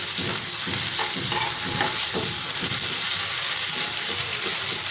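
Sliced onion, green chilies and ginger-garlic paste sizzling in oil in a frying pan, with a steady hiss. A plastic spatula stirs them, its strokes scraping the pan now and then, more often in the first half.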